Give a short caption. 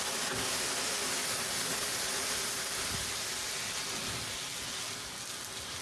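Hundreds of matchstick heads burning together in one large flame.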